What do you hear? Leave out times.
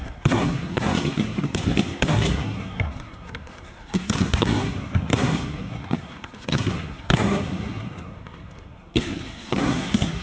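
Fireworks display.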